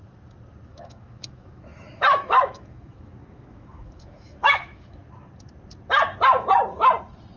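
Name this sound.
dog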